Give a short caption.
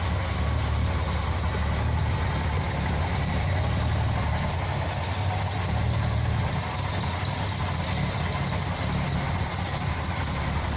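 1969 Pontiac GTO's 400 cubic-inch V8 running at a steady idle, with a low, even exhaust note from its twin tailpipes.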